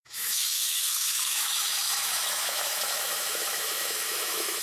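A steady rushing hiss, like running water, that fades in over a moment about a quarter of a second in and holds.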